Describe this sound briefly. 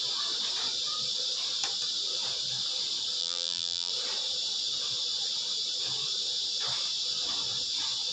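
Pot of stuffed bitter melon soup at a rolling boil, bubbling with faint scattered pops over a steady high hiss.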